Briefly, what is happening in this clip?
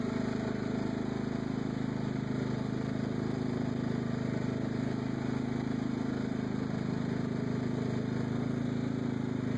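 Craftsman riding lawn tractor's engine running steadily as the tractor is driven along.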